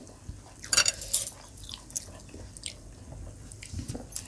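Close-miked eating with the hands: soft chewing and wet mouth clicks, with a cluster of crackly clicks about a second in.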